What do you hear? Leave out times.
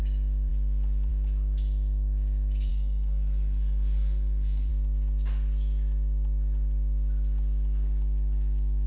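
Loud, steady electrical mains hum at about 50 Hz with many overtones, an interference hum in the recording. A few faint knocks come through underneath.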